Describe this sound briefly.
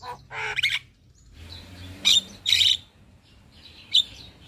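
Javan myna singing: bursts of fast chattering notes mixed with short whistles, broken by brief pauses between phrases.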